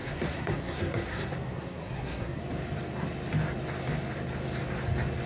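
Hands mixing and squeezing soft bread dough in a plastic bowl: faint squishing and rubbing, with a couple of light clicks about half a second in.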